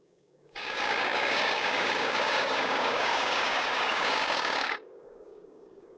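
Loud engine noise of a heavy machine working refuse on a rubbish tip, cutting in abruptly about a second in and stopping sharply about four seconds later. A faint steady hum lies before and after it.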